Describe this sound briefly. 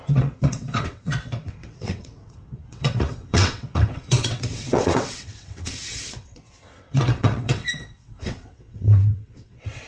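Irregular clanks, knocks and scrapes of a motorcycle wheel and a manual tire changer being handled, with a few short rushing noises between them.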